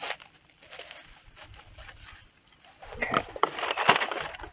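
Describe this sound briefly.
Bubble wrap and a brown paper sleeve crinkling and rustling as a knife is wrapped back up and pushed into the paper, with a few sharp crackles.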